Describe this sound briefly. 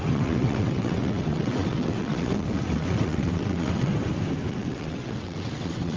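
Moving motor traffic on a road: a steady rumble and hiss of engines, tyres and wind.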